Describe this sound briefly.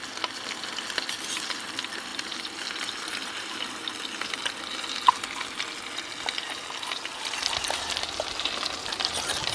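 Chuck roast sizzling as it sears in an Instant Pot on sauté, with a spoon clicking and scraping against an enamel bowl as dry seasonings are mixed.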